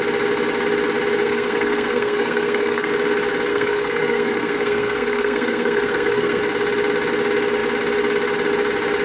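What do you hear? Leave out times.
A steady mechanical hum at one constant pitch, with a faint hiss beneath it; it never rises, falls or breaks.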